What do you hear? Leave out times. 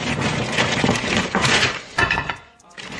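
Kitchen dishes and utensils clinking and scraping while food is portioned into containers.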